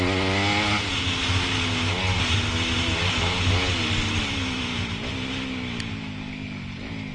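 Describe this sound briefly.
Enduro dirt bike's engine heard from on the bike, revving up and down in pitch as the rider accelerates and shifts along a dirt track.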